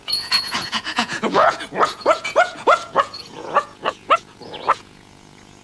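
Excited dog barking and yapping: a quick string of short barks that stops about five seconds in.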